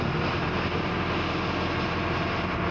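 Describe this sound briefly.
Tractor engine running steadily, driving the hydraulics of a tractor-mounted knuckle-boom crane as its grabber is moved over the bales.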